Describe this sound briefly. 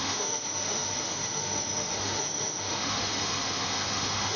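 Milling machine spindle running steadily with an end mill side-cutting the edge of a 3/8 in mild steel bar, squaring it off.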